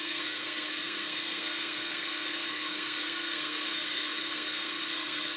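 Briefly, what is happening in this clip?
Small electric blender running steadily as it blends a few tablespoons of baked beans.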